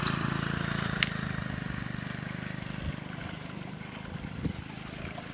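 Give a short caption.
Water trickling in a shallow muddy ditch at a small wooden barrier.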